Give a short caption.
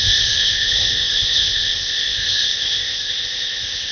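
Steady, high-pitched insect chorus: several unbroken tones layered together, holding level throughout.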